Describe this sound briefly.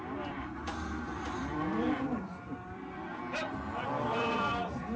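Cattle mooing and bellowing in many overlapping calls, with a few sharp metallic clanks from the steel cattle crush and yard rails.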